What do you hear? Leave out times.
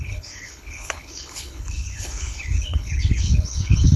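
Many wild birds chirping and trilling, overlapping calls.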